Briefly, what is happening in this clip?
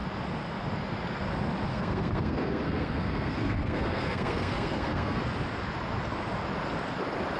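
Whitewater rapids rushing steadily around a kayak, with gusty wind buffeting the microphone.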